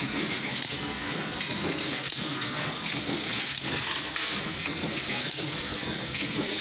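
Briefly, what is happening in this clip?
Automatic hot nut-forging line at work: a dense, continuous clatter of metal-on-metal knocks and clinks as the forging press works red-hot steel bar, over a steady machine hum with a faint steady tone.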